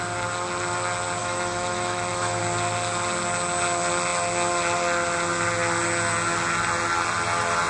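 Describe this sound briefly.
Hand-made RC fan boat's motor and air propeller running at a distance: a steady hum made of several tones that drift slightly in pitch.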